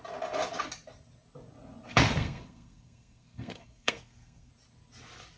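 Kitchen handling sounds: scraping and a rattle, then one loud sharp clatter about two seconds in, and two short knocks, as a plastic sugar canister and a measuring cup are fetched and opened.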